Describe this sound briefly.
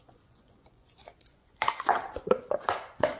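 Soft plastic bottle of clear glitter slime being squeezed, pouring slime into a glass dish of slime.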